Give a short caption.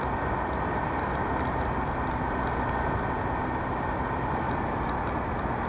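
Onboard sound of a radio-control P-51D Mustang model in steady cruise: its motor and propeller running at a constant setting, mixed with wind rushing past the airframe. It stays steady throughout, with no change in throttle.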